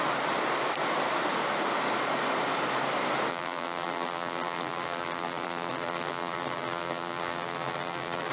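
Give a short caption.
Steady rushing of a shallow, rocky stream.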